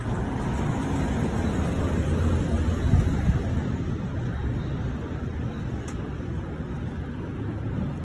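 Steady low rumble of street noise, swelling for a few seconds about a second in and easing off after.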